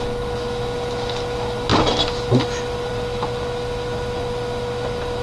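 Steady electrical hum, with a sharp knock about one and a half seconds in and a softer knock just after.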